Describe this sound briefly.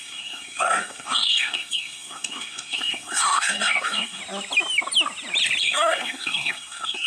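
Free-range chickens clucking and calling, many short calls scattered throughout.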